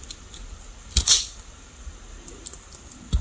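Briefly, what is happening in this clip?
Small metal challenge-lock cylinder being worked with a thin tool to free a stuck rod that holds the core.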